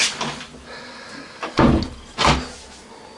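Two sharp knocks from a door banging, about two-thirds of a second apart, after a lighter knock near the start.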